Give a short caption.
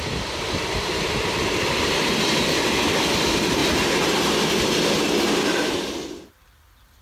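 TPF electric regional train passing close by, the rumble of its wheels on the rails growing louder as it comes alongside.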